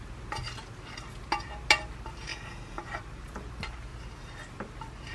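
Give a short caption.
A spoon stirring thick oatmeal porridge in a saucepan, with scattered sharp clinks of the spoon against the pot.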